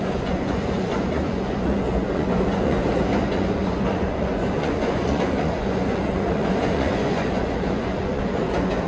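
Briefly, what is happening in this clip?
New York City Subway train running on the rails with a steady rumble.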